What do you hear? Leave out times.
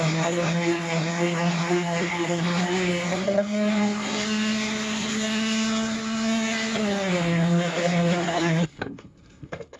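Electric random orbital sander running on plywood, a steady motor hum whose pitch shifts up and down now and then.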